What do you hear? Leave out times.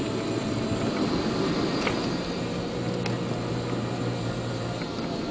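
Electric motorcycle's motor whining steadily under load on a steep climb of about 17%, over wind and road noise; the whine's pitch sinks slowly.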